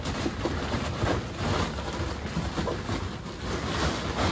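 A woven plastic feed sack rustling and crinkling, with a cardboard box scraping, as the box is pushed down into the sack: irregular handling noise with no steady rhythm.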